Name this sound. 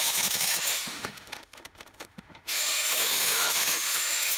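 power tool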